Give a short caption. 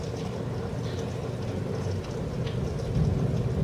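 Steady rain falling during a thunderstorm, with scattered drips and taps over a low rumble.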